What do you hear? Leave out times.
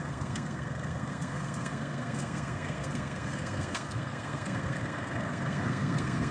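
Farmall tractor's four-cylinder engine running steadily at low speed as the tractor is driven slowly, with a few sharp clicks along the way.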